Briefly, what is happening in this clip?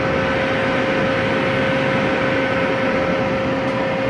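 Multipro MIG-MAG 200G-SP inverter welder switched on and idling, its cooling fan running with a steady whir and a constant whine.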